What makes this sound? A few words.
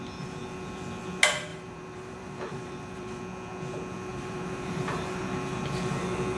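spring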